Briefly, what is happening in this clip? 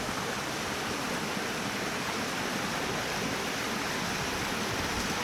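Steady rushing of a waterfall and its stream, an even hiss with no pauses.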